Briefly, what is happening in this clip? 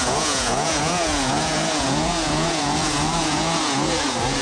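Gas chainsaw running, its engine speed rising and falling over and over as it is worked on a storm-felled tree.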